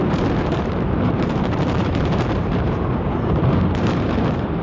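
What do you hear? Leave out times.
Explosive demolition charges firing in rapid sequence through a reinforced concrete stadium dome.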